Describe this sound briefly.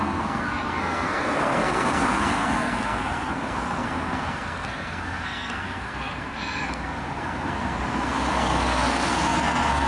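Cars passing one after another on a road, each one's tyre and engine noise swelling and fading as it goes by, about half a dozen passes.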